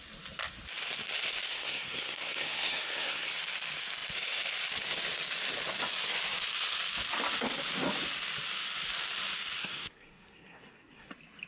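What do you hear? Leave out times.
Sausage sizzling in a hinged grill basket over the glowing coals of a wood fire, a steady hiss with pops and crackles from the fire.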